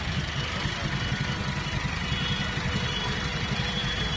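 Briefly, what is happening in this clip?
Diesel farm tractor engines running steadily, a low, rapid pulsing rumble.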